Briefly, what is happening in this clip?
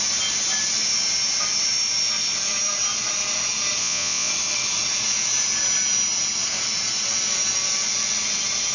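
High-speed rotary grinder spinning an abrasive sanding roll inside the exhaust port of an aluminium LS1/LS2 cylinder head, grinding and smoothing the cast port walls. It runs with a steady high whine whose pitch wavers a little as the roll bears on the metal.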